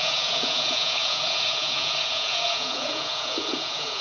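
Raw mutton pieces with ginger-garlic paste sizzling steadily in hot oil in a pot.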